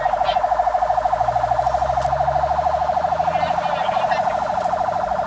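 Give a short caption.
Fire engine's siren heard from inside the cab, holding a steady pitch with a fast pulse, over the truck's engine droning low and rising and falling several times as it drives.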